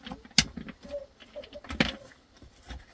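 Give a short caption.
Irregular sharp knocks, clicks and scrapes of hand work on a concrete-block and wet-cement pit, about a dozen separate strokes.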